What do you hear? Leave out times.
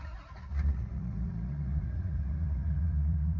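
1999 Dodge Viper's 8.0-litre V10 started with the key: a few clicks.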